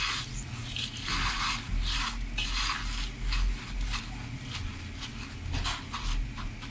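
Dry breadcrumbs crunching and rustling under the fingers as an egg-dipped bread sandwich is pressed and turned in them on a plate, in soft, irregular scratchy strokes over a faint low hum.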